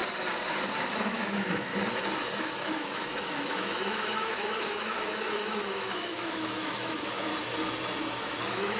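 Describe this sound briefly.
Blendtec Total Blender running its preset smoothie cycle on a jar of leafy greens, frozen banana and juice. The motor's pitch dips.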